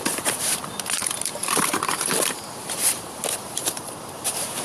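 Rustling, crinkling and light knocks of camping gear and stuff sacks being handled and packed into a fabric rucksack, busiest in a flurry between about one and two and a half seconds in.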